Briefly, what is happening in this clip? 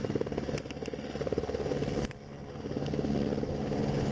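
Large rescue helicopter flying low and descending to land close by.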